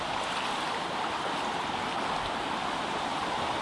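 Sea surf washing steadily, one continuous rush of waves with no single break standing out.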